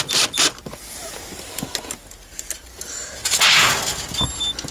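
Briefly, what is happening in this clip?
Cordless drill-driver driving screws into a fitting in a series of short runs.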